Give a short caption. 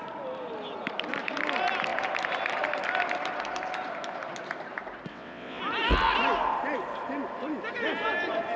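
Players and coaches shouting to each other across a football pitch in an empty stadium, with thuds of the ball being kicked.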